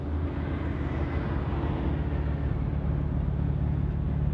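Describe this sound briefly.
Mercedes-Benz SLS AMG's 6.2-litre V8 running with a low, steady rumble.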